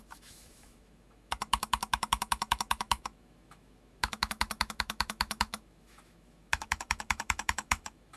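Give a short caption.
Mechanical keyboard typing test: a CIY Tester84 with AEBoards Naevy R2 tactile switches and SA-profile ABS keycaps, its hollow space bar lined with a layer of butyl rubber.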